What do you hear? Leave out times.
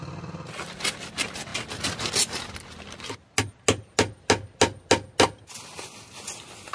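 Plastic tarp rustling and crinkling as it is handled.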